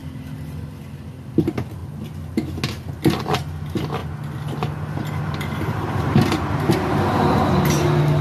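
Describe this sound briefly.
Metal ladle clinking and scraping against a large aluminium stockpot while stirring food, with many sharp clicks and knocks, over a steady low hum.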